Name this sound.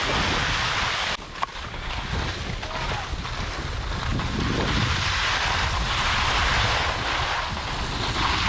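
wind noise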